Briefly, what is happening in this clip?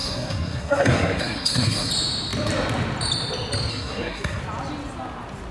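A basketball being dribbled and bounced on a hardwood court during play, heard as repeated sharp knocks, with players' voices calling out and echoing in a large sports hall.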